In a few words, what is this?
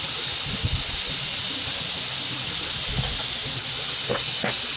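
metal parts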